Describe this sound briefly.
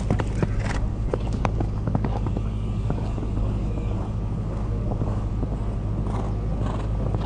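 A horse cantering on a sand arena, its hoofbeats coming as a steady run of short strokes, over a steady low hum.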